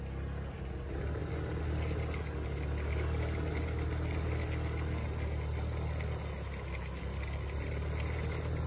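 SYM Woo 115 scooter engine running at steady throttle while riding up a narrow lane, with a thin steady high whine above it.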